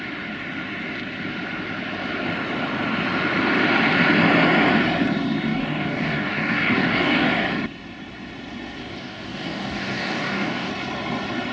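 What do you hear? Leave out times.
Road traffic on a city street: cars and buses driving past one after another, each swelling and fading over a steady hum.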